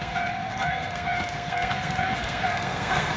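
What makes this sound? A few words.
crossing bell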